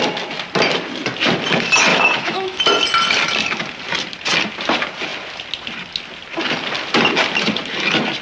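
Clattering and knocking of broken boards and rubble being shifted by hand, with a brief wavering high sound about three seconds in.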